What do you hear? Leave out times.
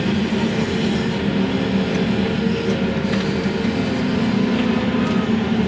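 Excavator diesel engine and hydraulics running steadily under load, heard from inside the operator's cab while the grapple picks up and loads brush.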